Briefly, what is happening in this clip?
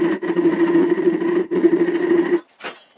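Hand sawing with a Japanese pull saw, sped up fourfold, so the strokes run together into a fast buzzing drone. It breaks off briefly a few times.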